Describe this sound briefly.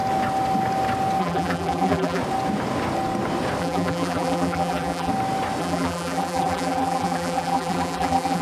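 Tymi Ustar-102 UV spot coating machine running: a steady mechanical clatter from its rollers and drives.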